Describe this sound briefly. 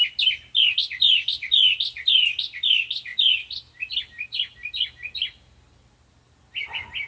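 Northern mockingbird singing.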